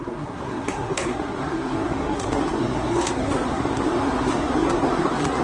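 A Rubik's cube being twisted right next to a clip-on microphone: a steady scraping plastic rustle that slowly grows louder, with sharp clicks every second or so as the layers snap round.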